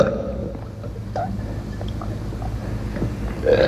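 A man belching: one short belch at the start and another near the end, with faint small clicks and knocks between.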